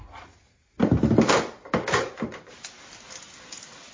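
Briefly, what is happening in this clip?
DeWalt hand pump sprayer being pressurised by hand: a couple of thumps.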